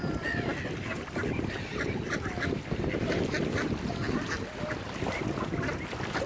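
Waterbirds calling, with a quick run of short calls about two to three and a half seconds in, over a steady low rumble of wind on the microphone.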